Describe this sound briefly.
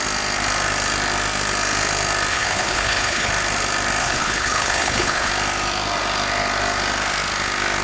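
Cordless impact wrench hammering on a nut at a GMT400 truck's front steering knuckle in a long steady rattle.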